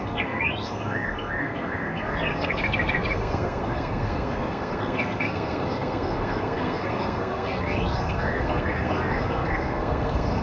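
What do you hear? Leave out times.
Birds chirping over a steady rushing background noise.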